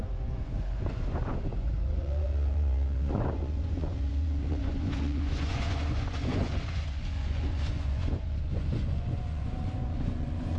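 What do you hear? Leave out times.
A New Holland W130 wheel loader's diesel engine running under load, with the revs rising and falling as the grapple bucket digs into and lifts a pile of silage plastic and dirt.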